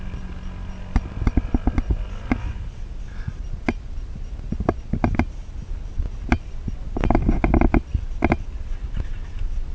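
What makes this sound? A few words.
dirt bike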